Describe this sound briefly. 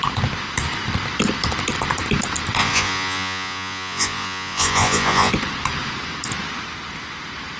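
Typing on a computer keyboard: quick runs of key clicks in three spells with short pauses between.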